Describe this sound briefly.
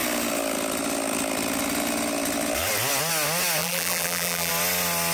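Holzfforma G666 two-stroke chainsaw, a clone of the Stihl 066/MS660, running at high revs while cutting logs on its factory carburettor setting. The engine pitch repeatedly dips and climbs back as the chain loads up in the wood and frees again.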